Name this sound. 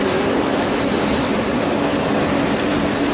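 bus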